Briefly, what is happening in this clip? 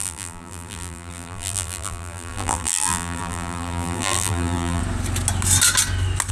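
Irregular clinks, clatters and scrapes of dishes and food containers being handled as dog food is dished out.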